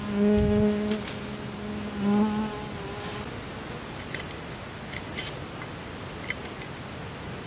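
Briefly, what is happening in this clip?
A flying insect buzzing close by in two spells, a short one and a longer one, its pitch wavering as it moves about. Scattered light clicks and taps come from a machete working on a thin green stick.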